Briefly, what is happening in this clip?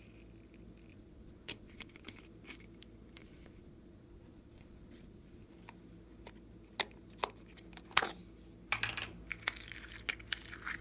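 Scattered clicks and taps of small plastic bottles and containers being handled.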